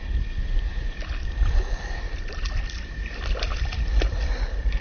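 A hooked bass splashing at the surface beside a fishing kayak, with scattered sharp splashes and knocks against the hull over a steady low wind rumble on the microphone.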